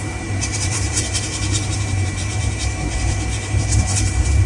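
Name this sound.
paintbrush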